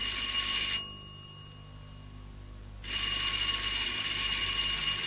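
Rotary desk telephone ringing. One ring lasts until just under a second in, there is a pause of about two seconds, and then a second ring starts about three seconds in.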